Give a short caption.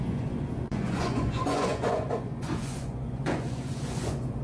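Irregular knocks and clattering with short swishing rustles, typical of containers, lids and bags being handled at a food stall, over a steady low hum.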